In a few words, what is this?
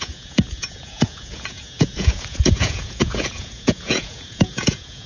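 impacts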